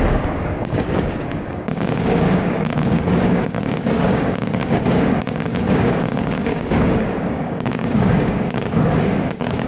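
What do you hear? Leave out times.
Daytime fireworks display.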